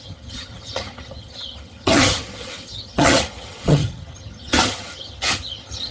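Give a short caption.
Building work by hand.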